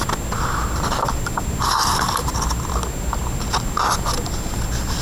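Pages of a paperback picture book being turned and handled: soft paper rustling, with two louder swishes about two and four seconds in.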